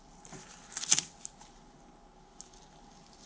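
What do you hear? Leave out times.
Masking tape being pulled off the roll, torn and pressed around a wooden crank handle by gloved hands: faint rustling with a few short, sharp tearing crackles.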